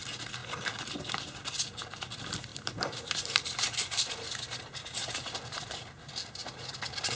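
Tissue foil (tissue paper bonded to kitchen foil) crinkling and crackling under the fingers as it is creased and pressed flat in small reverse folds, a run of irregular crackles, a little busier in the middle.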